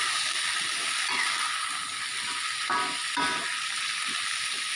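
Long beans and green beans sizzling in oil in a wok as they are stir-fried, with a spatula scraping across the pan four times.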